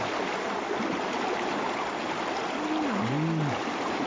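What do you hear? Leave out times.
Shallow stream water rushing steadily over rocks and through the slats of a bamboo fish trap.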